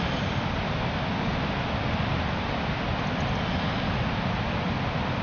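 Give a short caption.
Wind buffeting the microphone with a steady, gusty low rumble, over an even rush of surf breaking on the beach.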